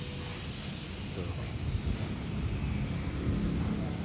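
Low, continuous rumble of a passing road vehicle.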